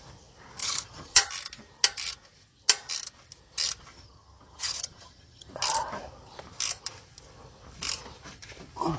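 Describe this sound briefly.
A 12 mm spanner being worked on the EGR pipe flange bolts, tightening them back: irregular sharp metallic clicks, singly and in short clusters.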